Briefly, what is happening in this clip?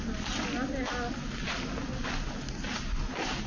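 Footsteps on a packed-earth and gravel courtyard, a steady series of soft crunching steps.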